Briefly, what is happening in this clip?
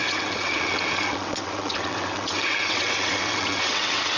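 Wet liquid sounds from hot noodle broth over a steady low hum.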